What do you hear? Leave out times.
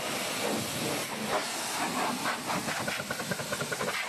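Pressure washer lance spraying a steady hissing jet of water against a car's lower doors and sill.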